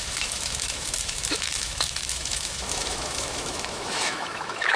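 Wood campfire crackling, with scattered pops and one louder short burst near the end.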